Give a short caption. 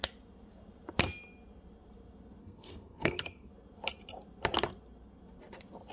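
Irregular sharp clicks, taps and knocks of small hard objects being handled and set down on a table, some ringing briefly.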